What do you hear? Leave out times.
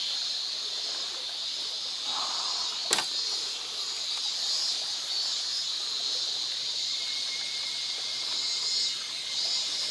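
Chorus of higurashi cicadas (Tanna japonensis) calling: a dense, high-pitched pulsing shrill that swells and eases.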